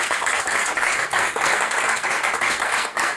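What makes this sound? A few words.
applause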